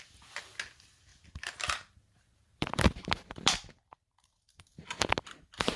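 Small hard plastic toys being handled: a pink plastic toy case turned over and worked at, giving irregular clusters of clicks, clatters and light rustling with short pauses between them.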